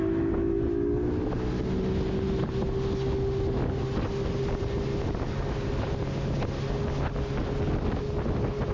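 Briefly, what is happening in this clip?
Tour boat's motor speeding up.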